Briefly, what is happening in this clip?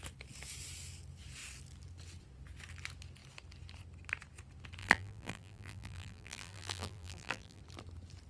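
Thin plastic zip-lock bag crinkling as it is handled and opened, with many small sharp clicks and patters as foam beads are poured from a plastic container and the bag.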